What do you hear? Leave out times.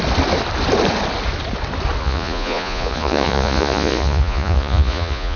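Open-ocean waves sloshing and splashing right at the microphone held at the waterline, with a low wind rumble underneath.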